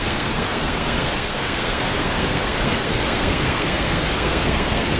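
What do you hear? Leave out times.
Waterfall and whitewater creek rushing: a loud, steady roar of falling and tumbling water.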